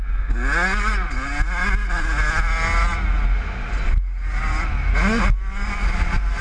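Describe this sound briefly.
Kawasaki KX85 two-stroke engine revving hard, its pitch climbing, breaking off and climbing again over and over as the rider accelerates, shifts and backs off. A heavy wind rumble on the helmet microphone runs underneath.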